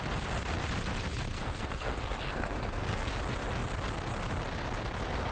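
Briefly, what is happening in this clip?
Loud, steady wind buffeting on the microphone of a moving vehicle, with engine and road noise underneath.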